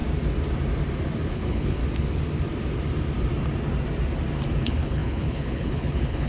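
Steady low rumble of indoor airport-terminal background noise, with a few faint light clicks about five seconds in.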